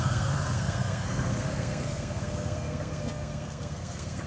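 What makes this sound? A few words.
motor vehicle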